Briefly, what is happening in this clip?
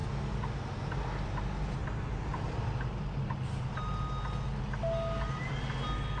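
Diesel engine of a Kenworth T680 truck running steadily, heard from inside the cab.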